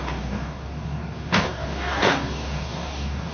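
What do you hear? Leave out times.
JCB tracked excavator's diesel engine running steadily while it digs, with a few short, sharp sounds over it.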